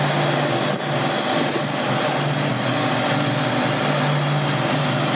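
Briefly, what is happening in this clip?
Wirtgen slipform concrete paver running: a steady machine hum from its engine and hydraulics with a constant drone and clatter.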